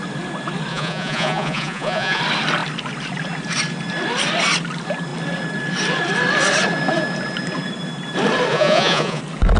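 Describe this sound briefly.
Water splashing and sloshing as a Traxxas TRX-4 RC crawler drives through a shallow rocky creek, with a thin whine from its electric motor coming and going with the throttle.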